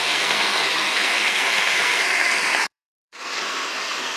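Steady, even hiss of background noise. It drops out completely for about half a second a little before three seconds in, then resumes slightly quieter.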